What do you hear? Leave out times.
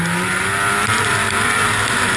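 Snowmobile engine running at a steady cruise while riding a trail.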